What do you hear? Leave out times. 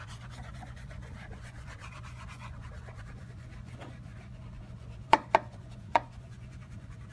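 Small detail brush scrubbing soapy foam on wheel-well and suspension parts, a soft wet rubbing and scratching, over a steady low hum.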